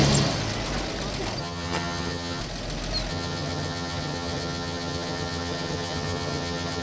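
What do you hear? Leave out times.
Toyota Land Cruiser FJ45's engine pulling at low speed while rock crawling, a steady low rumble.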